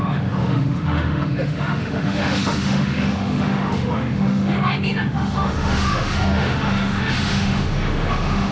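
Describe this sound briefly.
Indistinct chatter from a crowd of guests moving through a doorway, over a steady low hum.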